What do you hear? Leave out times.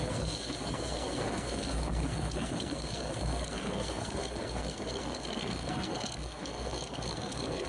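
Road bicycles riding at speed in a racing pack, heard from a camera mounted on one of the bikes: steady wind rushing and buffeting over the microphone, with the rolling noise of tyres and bikes underneath.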